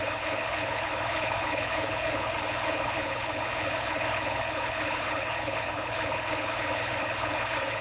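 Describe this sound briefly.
Mercury 200 hp two-stroke V6 outboard running steadily at idle with its cowling off.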